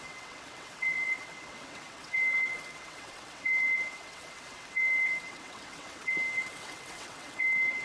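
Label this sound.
beeper collar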